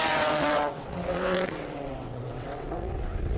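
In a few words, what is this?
race car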